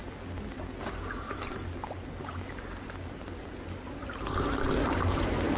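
Water sloshing and trickling, faint at first, then louder and splashier from about two-thirds of the way in.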